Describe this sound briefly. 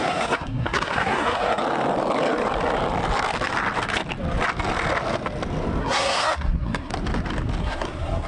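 Skateboard wheels rolling loudly over concrete, with the trucks grinding along a concrete curb in slappy curb grinds, and several sharp clacks of the board hitting the ground.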